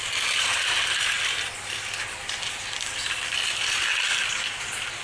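Dry sand scraping and hissing as a plastic toy scoop truck is pushed through it by hand, the red plastic blade shoving sand along. Two stretches: from about half a second in to about two seconds, and again briefly around four seconds.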